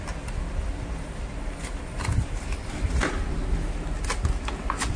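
Plastic blister packaging crackling and clicking as it is pulled open by hand, over a low steady rumble, with one sharp crack about three seconds in and a few more near the end.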